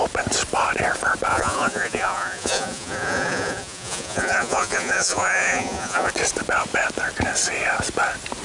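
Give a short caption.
A man whispering in short phrases.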